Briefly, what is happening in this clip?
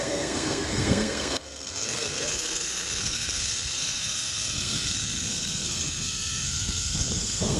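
Zip-line trolley pulleys running along the steel cable, a steady high whirring whine that slowly rises in pitch, with wind buffeting the microphone.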